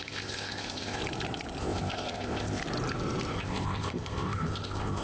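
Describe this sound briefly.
Mustard seeds sizzling in hot coconut oil in a wide kadai, a steady hiss with many quick scattered pops and crackles as the seeds begin to splutter.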